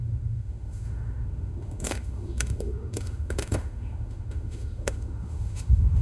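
Kitchen handling sounds as sliced banana is added to an aluminium pot of custard: several sharp clicks and taps between about two and five seconds in, over a steady low hum. A short low rumble about six seconds in is the loudest sound.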